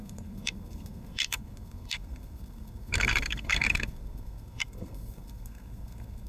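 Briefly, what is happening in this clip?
Inside a car rolling slowly: a low steady hum of engine and tyres, with sharp clicks and jingling rattles of loose things in the cabin.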